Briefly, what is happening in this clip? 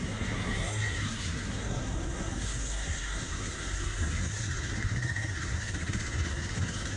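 Road traffic heard from a moving bicycle: a steady low rumble with several motor vehicles going by.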